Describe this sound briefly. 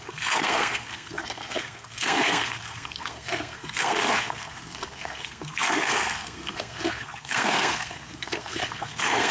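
Muddy ditch water being bailed with a plastic bucket.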